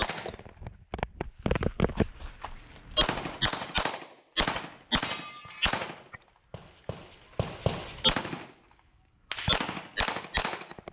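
Rapid semi-automatic pistol fire from the shooter's own handgun, mostly in quick pairs and strings of shots, with a pause of about a second around eight and a half seconds in.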